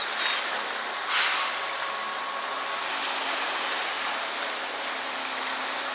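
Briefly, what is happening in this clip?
Small sea waves washing onto a beach and against a rock breakwater.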